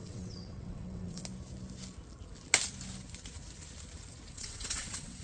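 A KRM Bamboo knife with an L6 steel blade chopping through brush: one sharp chop about two and a half seconds in, then a short run of crackling and snapping from the cut vines near the end.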